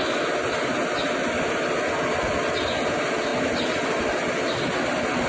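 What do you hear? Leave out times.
Steady hiss-like machine noise.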